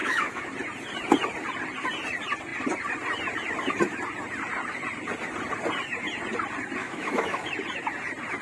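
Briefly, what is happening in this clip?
A flock of 32-day-old broiler chickens keeps up a continuous, overlapping chatter of short clucks and chirps, with a few sharp knocks and scrapes from a rake working the litter.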